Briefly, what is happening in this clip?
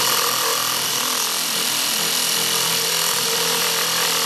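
Electric power saw running and cutting through a plastic tube packed with magnets and hard filler.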